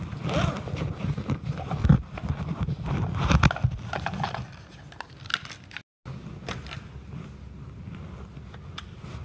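Microphone handling noise: rumbling, rubbing and scraping with scattered clicks as the recording device is gripped and fiddled with in the hand. The sound cuts out completely for a moment about six seconds in, then goes on as quieter rustling.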